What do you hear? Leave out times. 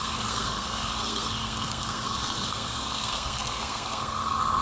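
HO-scale model train running on the layout, with a steady mechanical rattle of wheels on track.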